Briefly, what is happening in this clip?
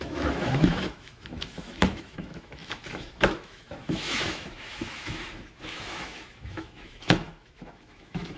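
A large cardboard shipping box being opened by hand: three drawn-out scraping rips as its packing tape is cut and pulled, between sharp knocks and taps of the cardboard flaps.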